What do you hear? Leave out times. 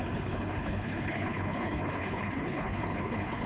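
Madrid Metro Line 4 train running steadily through a tunnel, heard from inside the carriage.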